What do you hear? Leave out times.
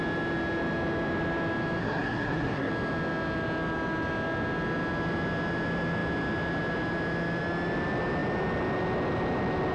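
Electric motor and propeller of a UMX Beast ultra-micro radio-control plane whining steadily in flight, heard from a camera on its tail, over a rushing wind noise.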